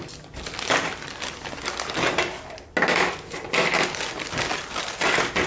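Handling noise from plastic dishwasher rack-adjuster parts being worked on the wire top rack: rustling and crinkling in three bursts, about half a second in, from about two and a half to three and a half seconds in, and near the end.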